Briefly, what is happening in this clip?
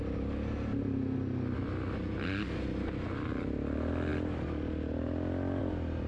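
Yamaha Grizzly 400 ATV's single-cylinder four-stroke engine running under way on a rough dirt trail, its pitch rising and falling with the throttle. Occasional short knocks and rattles sound over the engine.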